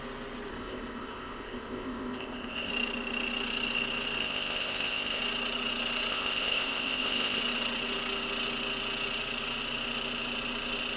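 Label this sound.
bench grinder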